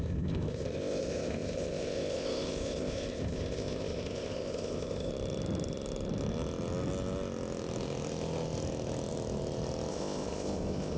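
Engine of a giant-scale radio-controlled model Fokker D.VII biplane running while it taxis across grass, its pitch rising and falling a few times as the throttle is worked.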